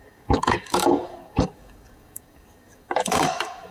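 Knocks and clatter of the inlet plenum chamber on a Lamborghini LM002's V12 engine being worked loose by hand. A few clicks, a cluster of knocks about half a second in, and a louder burst of clatter about three seconds in.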